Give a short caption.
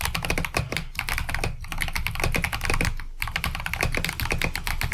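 Typing on a CIY68 mechanical keyboard fitted with LEOBOG Juggle v2 tactile switches, factory-lubed with POM housings: a fast, dense run of keystroke clicks.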